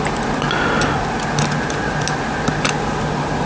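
Light, irregular clicks of steel tweezers picking up and setting down small pin tumblers from a gutted Schlage Everest lock cylinder in a rubber pin tray, over a faint steady hum.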